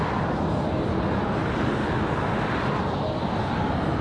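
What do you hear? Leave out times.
Steady road traffic noise: cars driving through a city intersection, a continuous loud rumble.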